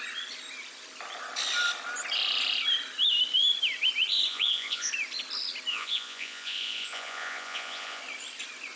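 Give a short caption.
Songbirds singing in repeated fast, warbled phrases of rising and falling notes, several birds overlapping.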